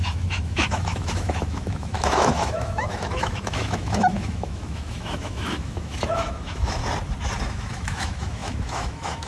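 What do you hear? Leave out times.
Miniature Schnauzer puppies panting and sniffing, with a few short whimpers. Scattered light clicks and scuffs come from the plastic egg tray the puppies are nosing.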